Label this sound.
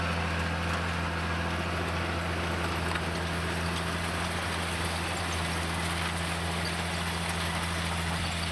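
tractor engine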